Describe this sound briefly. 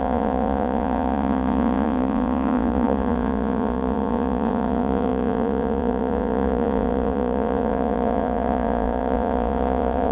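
Engine of a rear-engined Simca racing car at full race pace, heard from inside the stripped cockpit.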